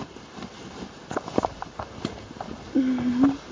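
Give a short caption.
Handling noise from a camera held against a nylon jacket.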